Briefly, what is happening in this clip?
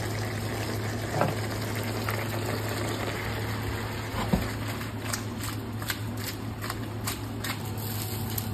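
Kitchen cooking sounds: boiling water as paccheri are lifted out of a saucepan with a wire spider.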